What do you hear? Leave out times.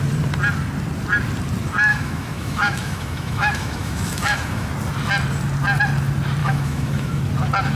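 Canada geese honking.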